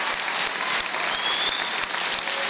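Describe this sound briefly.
Audience applauding: dense, steady clapping from a large crowd, with a few short high-pitched calls over it.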